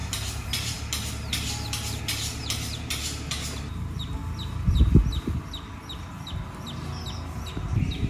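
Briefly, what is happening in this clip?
Chickens clucking.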